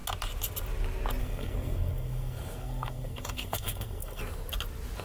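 Scattered light clicks and taps, in small clusters, from a small screwdriver and the plastic and metal parts of a laptop display panel as its screws are driven into the lid's mounting brackets, over a steady low hum.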